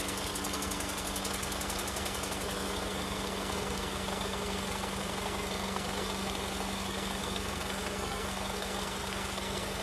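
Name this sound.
bus engine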